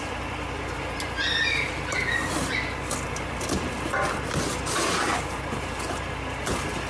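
Steady low mechanical hum with a few sharp knocks and a brief rustle as something is handled.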